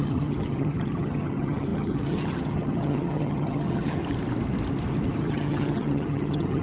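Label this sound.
diesel locomotive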